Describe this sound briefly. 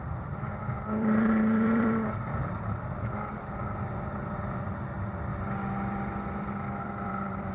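Ferrari California's V8 exhaust at light, steady cruising revs under a constant rumble of tyres on a rough road surface. It is heard from a camera mounted on the car's rear.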